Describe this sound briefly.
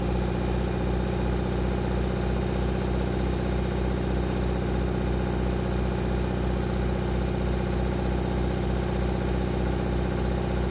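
A 1965 Owens generator's engine running steadily on compressed hydrogen and oxyhydrogen gas, at an even speed throughout.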